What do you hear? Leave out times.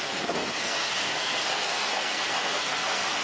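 A rail-mounted ditching machine working along the track: a steady din of its digging wheel, conveyors and engines together with the running of rail wheels, with no break.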